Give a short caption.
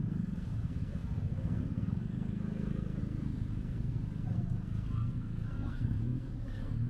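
Busy city street ambience: a steady rumble of passing road traffic, cars and motorcycles, with people talking nearby.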